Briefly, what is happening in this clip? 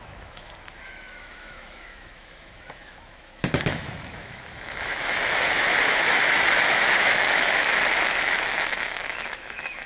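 Fireworks going off.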